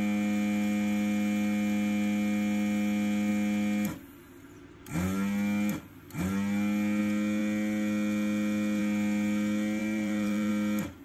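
Steady electric hum with a stack of overtones, switched on and off: each time it starts it slides up to its pitch within about half a second. It stops about three and a half seconds in, comes back briefly, and after a short break runs again for about five seconds before cutting off.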